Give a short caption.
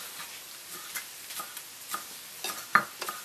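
Metal spoon clicking and scraping against a ceramic bowl as dried shrimp and chopped green onion are stirred together: light, irregular taps.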